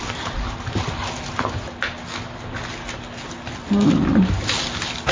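Clear plastic film on a diamond painting canvas rustling and crinkling as hands smooth it flat and lift its edge, with a few light clicks. A short hum of a voice about four seconds in.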